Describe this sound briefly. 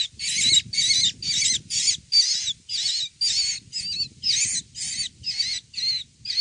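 Young, just-fledged myna calling over and over with short harsh calls, bill held wide open.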